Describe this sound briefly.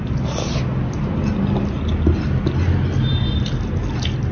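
Fingers mixing cooked rice with dal on a plate, giving wet squishing and scattered sticky clicks, with close-miked eating mouth sounds.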